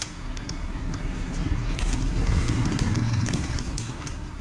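Plastic wrapper of a tube jelly candy crinkling and crackling in the hands, with scattered sharp ticks. Under it, a low rumble swells to its loudest in the middle and then fades.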